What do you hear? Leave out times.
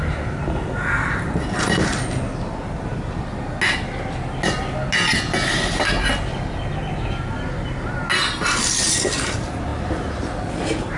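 Stainless steel plates, a bowl and a steel serving spoon clinking and scraping against each other as rice is spooned out.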